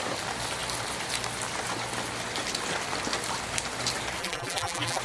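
Steady rain falling, an even hiss with many scattered drops ticking close by.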